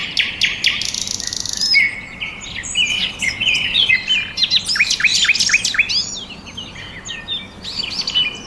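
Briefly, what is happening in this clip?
Many birds chirping and calling at once: a busy chorus of quick high chirps, whistled sweeps and rapid trills that overlap and keep going.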